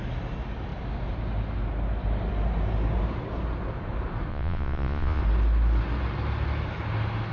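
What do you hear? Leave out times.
Low, steady vehicle rumble heard from inside a car, engine and road noise together.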